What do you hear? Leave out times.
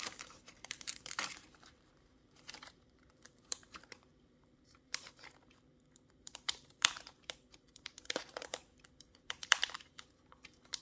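Foil booster-pack wrapper of Pokémon cards being torn open and crinkled by hand: irregular crackles and short rips.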